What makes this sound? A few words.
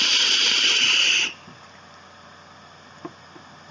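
vape dripper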